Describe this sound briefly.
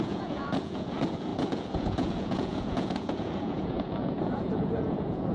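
Aerial fireworks display: shells bursting in quick succession.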